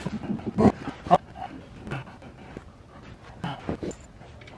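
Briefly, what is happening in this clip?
A heavy Plum Quick Rhino golf cart motor being manhandled onto the differential shaft: scattered metal knocks and clunks.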